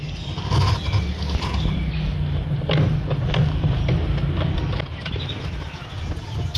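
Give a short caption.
Metal clinks and knocks from hand tools and a bolt as the washing machine's replacement gearbox assembly is bolted on, about five sharp strikes spread through, over a steady low background rumble.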